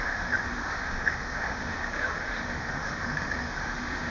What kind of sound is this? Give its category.
Soundscapes > Nature